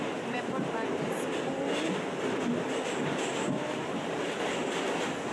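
Passenger train car in motion: a steady running rumble of wheels on the track, with a few irregular short knocks.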